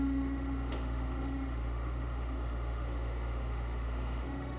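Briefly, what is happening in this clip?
Kobelco SK100-1 hydraulic excavator's diesel engine running steadily while it works.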